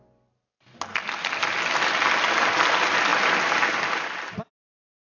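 The band's last note dies away, then audience applause begins about half a second in and cuts off abruptly near the end.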